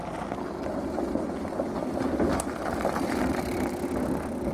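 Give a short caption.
Mountain bikes rolling over a dirt and gravel track, tyres crunching on loose stones, with a few sharp clicks and rattles.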